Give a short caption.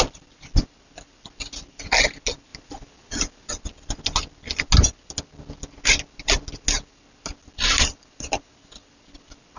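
Soft, scattered rustling and crinkling of wrapping paper and organza ribbon being handled as a ribbon is tied around a wrapped bouquet.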